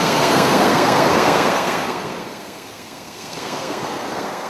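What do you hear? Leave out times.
Sea waves washing in.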